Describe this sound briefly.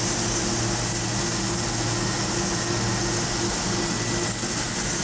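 Pressure washer running steadily, its motor and pump humming under the hiss of the water jet hitting an air conditioner's condenser coil fins.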